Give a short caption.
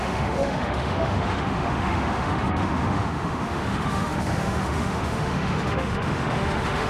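Steady city street traffic noise.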